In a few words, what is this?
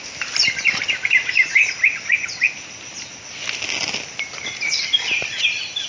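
songbird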